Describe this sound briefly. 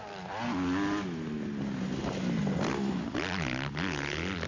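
Kawasaki KX250F single-cylinder four-stroke motocross bike being ridden on a dirt track, its engine revving up and down as it goes through jumps and corners.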